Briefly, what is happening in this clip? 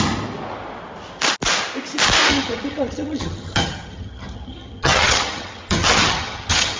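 Firecrackers going off in a rapid, irregular run of sharp bangs, a dozen or more, each echoing briefly.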